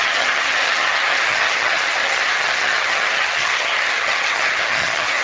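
Audience applauding steadily, a dense sustained clapping from a seated crowd at the end of a talk.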